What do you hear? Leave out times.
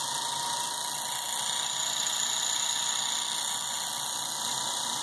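Electric motor driving a car alternator by a belt, switched on and spinning up.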